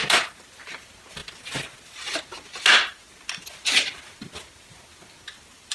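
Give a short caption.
A homemade Baltic birch plywood tripod being unfolded, its wooden legs and linkage braces knocking and clacking as they swing open.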